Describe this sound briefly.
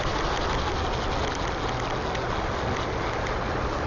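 Fast river current rushing over shallow riffles, a steady even rush of water.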